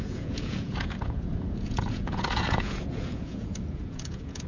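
Ratchet and socket clicking and scraping on a bolt under a motorcycle's engine, in scattered short clicks with a longer scrape about two and a half seconds in, over a steady low rumble.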